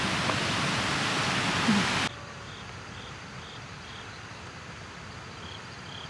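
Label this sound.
insect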